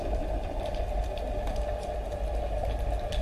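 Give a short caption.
Underwater water noise: a steady low rumble with many faint scattered crackling clicks.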